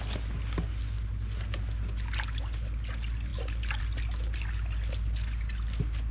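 Plastic bait tubs and crumbly groundbait being handled, with scattered rustles, scrapes and light clicks over a steady low rumble.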